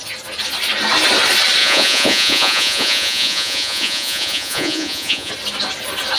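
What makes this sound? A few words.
frying oil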